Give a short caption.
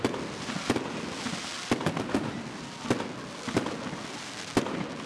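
Fireworks display: aerial shells bursting overhead with irregular, repeated sharp bangs and crackling, often several close together.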